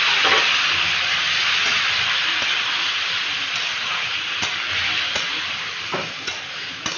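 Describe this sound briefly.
Freshly added chopped tomatoes sizzling in hot oil in an aluminium kadhai, the hiss slowly dying down as they cool the pan.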